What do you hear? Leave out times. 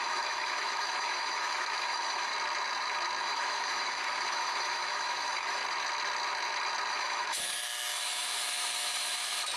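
Kingsbury 23 tapping unit running through its cycle: a steady machine whine of motor and gearing.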